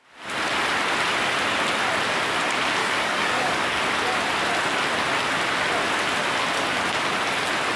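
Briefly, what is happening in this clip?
Heavy rain falling steadily, splashing into puddles and pouring off the edge of a thatched roof.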